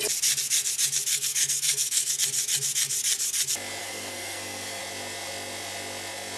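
Rapid, even abrasive strokes on wood, about eight a second. About three and a half seconds in they cut off suddenly and a steady low mechanical hum takes over.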